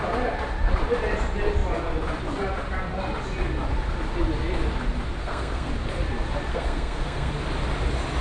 鹽埕區新樂街, Yancheng Dist., Kaohsiung City - Market area
Walking in the alley, Market area, Old shopping street, Traffic sound, Rain sound
Yancheng District, Kaohsiung City, Taiwan